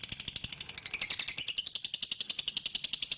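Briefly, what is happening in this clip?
Lovebird "ngekek".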